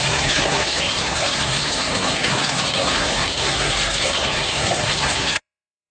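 A stream of water pouring into an empty stainless-steel dough-mixer bowl: a steady splashing rush that cuts off suddenly near the end.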